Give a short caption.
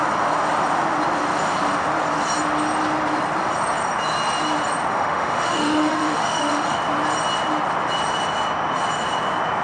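Flexity Outlook streetcar rolling slowly around a tight curve of loop track, with a steady rumble of wheels on rail.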